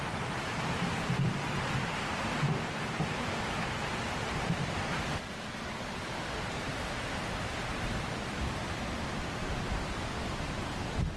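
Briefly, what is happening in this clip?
Heavy rain pouring steadily, a dense hiss on leaves, cars and pavement, with a few deep low rumbles.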